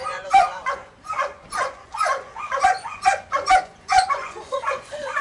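Dogs barking over and over, short barks coming about two or three a second.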